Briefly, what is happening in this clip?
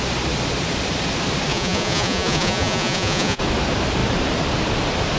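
Steady, even hiss of outdoor background noise.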